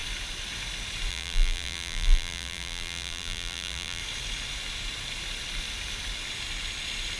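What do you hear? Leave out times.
Outdoor ambience dominated by wind rumbling on the microphone.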